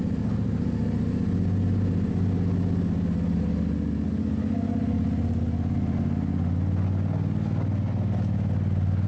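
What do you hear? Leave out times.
Polaris RZR side-by-side's engine running at low revs, its note wavering under light throttle for the first part.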